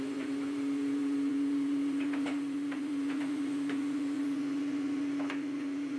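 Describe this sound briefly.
Stacks of paper tapped and knocked on the steel table of a Wohlenberg guillotine paper cutter, a string of sharp knocks.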